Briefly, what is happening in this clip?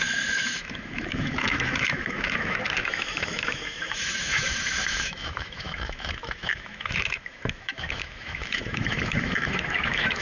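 Scuba diver breathing through a regulator, heard underwater.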